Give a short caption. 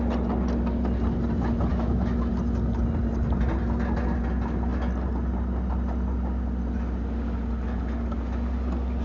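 Heavy earthmoving machinery, a bulldozer and dump trucks.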